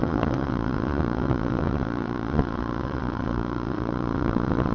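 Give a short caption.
TaoTao TBR7 dirt bike's engine running while riding on the road, with wind rush on the microphone.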